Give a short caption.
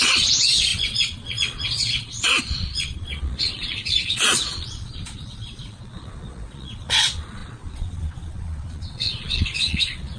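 Birds chirping outdoors: several short, sharp calls spread through.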